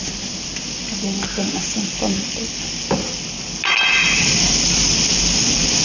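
Sliced onions and bell peppers sizzling in a frying pan. About four seconds in there is a sharp clink, and the sizzling gets louder as the vegetables are stirred.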